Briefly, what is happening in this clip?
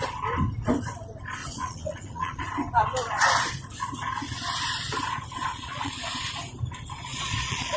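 Indistinct voices calling.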